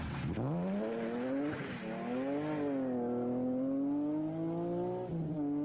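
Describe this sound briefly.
A rally car's engine passes close. Revs climb.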